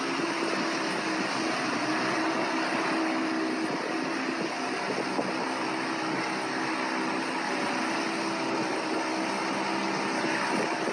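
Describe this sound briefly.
Outboard motor on a small metal boat running steadily, a low engine drone with a constant hiss of noise over it.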